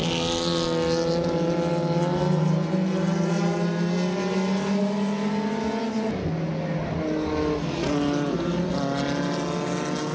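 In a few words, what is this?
race car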